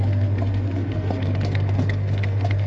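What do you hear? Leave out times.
Fuel gurgling and bubbling as a vacuum tool sucks it through a boat engine's fuel line: fuel flowing freely is the sign that the clog in the line has cleared. A steady low hum runs underneath.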